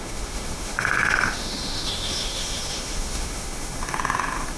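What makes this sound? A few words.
frog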